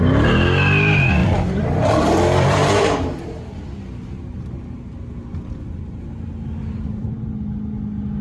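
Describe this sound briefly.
Dodge Charger SRT 392's 6.4-litre HEMI V8 accelerating hard, heard from inside the cabin.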